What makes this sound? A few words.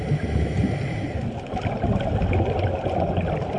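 scuba bubbles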